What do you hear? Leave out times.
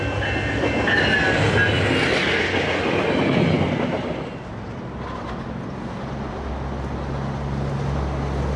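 VIA Rail P42DC passenger locomotive sounding a multi-note horn chord as it approaches.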